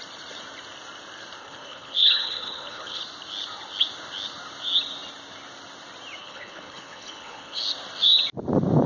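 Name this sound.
bird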